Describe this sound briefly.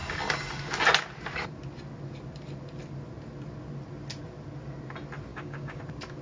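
Hands handling corrugated plastic conduit and a cable on a solar panel's back.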